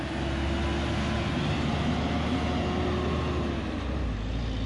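Diesel engine of a Kenworth T800 tractor-trailer with a dump trailer, pulling uphill through a tight curve as it passes close by. The engine note drops slightly about three and a half seconds in.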